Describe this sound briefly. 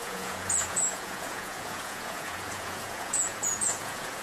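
Steady rain pattering on leaves and branches, with short, very high hummingbird chirps breaking in a few times.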